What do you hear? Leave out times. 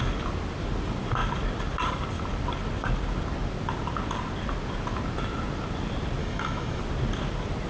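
Scattered sharp, hollow pops of pickleball paddles striking plastic pickleballs, about half a dozen in all.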